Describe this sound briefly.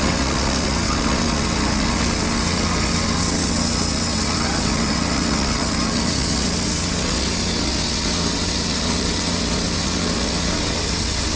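Wood-Mizer portable band sawmill running steadily, its engine working under load as the band blade saws through a white oak cant, with a hiss over the engine note.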